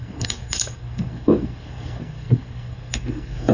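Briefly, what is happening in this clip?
Electrical tape being stretched and wrapped around a wire by hand: scattered short crackles and clicks as the tape peels off the roll and is pressed down, with light rustling of handling.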